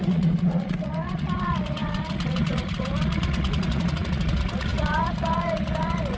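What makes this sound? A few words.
outboard motor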